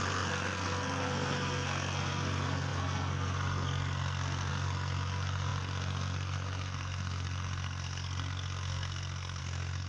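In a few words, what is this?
tractor engine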